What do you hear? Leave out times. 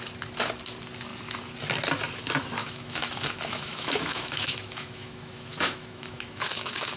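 Plastic wrapper of a Bakugan trading-card pack crinkling and tearing as it is opened by hand, in irregular rustles and clicks.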